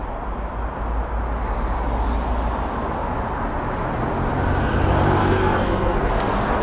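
Busy street ambience under a steady low rumble of a motor vehicle's engine, growing a little louder in the second half.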